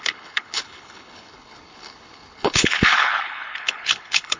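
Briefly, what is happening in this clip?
CZ 457 bolt-action .22 LR rifle firing supersonic Remington Golden Bullet rounds.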